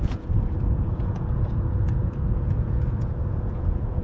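A boat's motor running under way with wind on the microphone: a steady low rumble with a faint steady whine, and a few small clicks.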